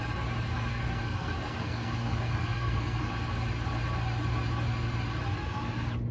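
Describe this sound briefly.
Milwaukee M12 cordless band saw cutting through the metal blower shaft of a package unit, cutting easily. The saw motor hums steadily throughout.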